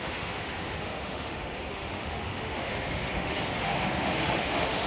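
Sea waves washing and breaking against shoreline rocks, swelling a little a few seconds in, with wind rumbling on the microphone.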